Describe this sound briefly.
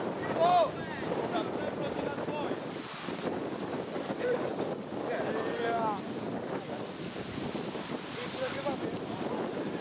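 Steady wind noise on the microphone, with voices shouting calls across a football pitch.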